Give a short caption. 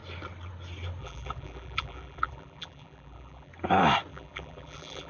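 A person eating by hand, close to the microphone: chewing with many short wet clicks and smacks, over a steady low hum.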